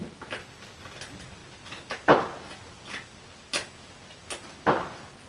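Light scattered clicks and taps of a small steel hatchet being fitted into a rigid heat-formed PVC sheath and handled, with two louder knocks about two seconds in and near the end.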